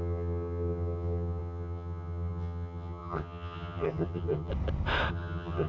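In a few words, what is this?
engine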